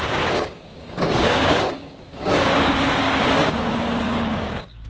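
Tracked skid steer loader working in sawdust, its engine and hydraulics surging three times under load. The sound cuts off abruptly near the end, leaving a low hum.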